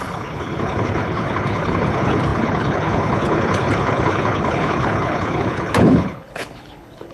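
Large truck engine running steadily, then one loud thud about six seconds in, after which the engine sound drops away.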